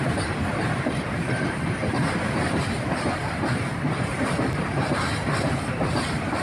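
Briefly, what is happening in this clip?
Rake of open coal wagons rolling during shunting: a steady rail rumble with many short clanks and clicks from wheels and couplings running over the track.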